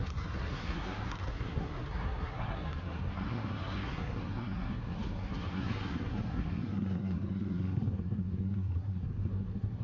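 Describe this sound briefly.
Honda motorcycle engine running steadily at low speed as it rides along in slow traffic.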